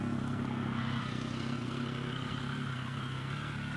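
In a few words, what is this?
motorcycle engine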